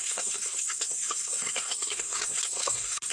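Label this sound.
pig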